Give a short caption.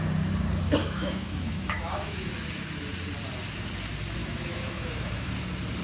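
Chopped onions, green chilli and tomato sizzling on a large flat iron griddle as a metal spatula stirs and spreads them, over a low steady hum.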